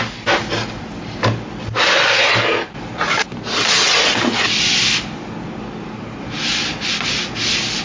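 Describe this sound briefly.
Cloth wiping across a wooden desktop: irregular rubbing strokes, with a few short knocks along the way.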